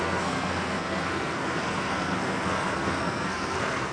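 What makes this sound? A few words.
diesel locomotive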